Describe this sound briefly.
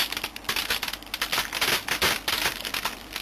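Cracked glass of a bare LCD panel being prised apart by hand, the broken pieces crackling and crunching in a dense, irregular run of sharp snaps.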